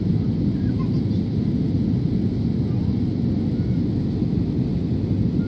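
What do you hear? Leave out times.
Airliner cabin noise on the landing approach: the engines and rushing air make a loud, steady, low noise. A few faint, brief, higher sounds come over it now and then.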